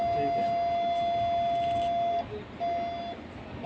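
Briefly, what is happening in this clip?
Valleylab Force FX electrosurgical (diathermy) generator sounding its activation tone as the pencil is keyed for output.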